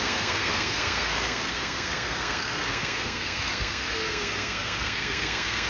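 Steady rush of wind and rain on the microphone, with road traffic underneath. Two small knocks come in the second half.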